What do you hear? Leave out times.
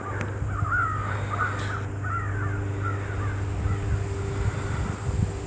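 Birds cawing.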